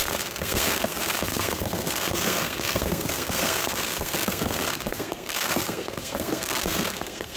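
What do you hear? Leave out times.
Consumer aerial fireworks going off in a rapid, unbroken barrage of bangs and crackling.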